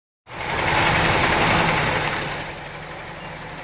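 Heavy semi truck's diesel engine running with a steady low hum, starting suddenly about half a second in. A loud rushing noise lies over it at first and dies down after about two seconds, leaving the engine quieter.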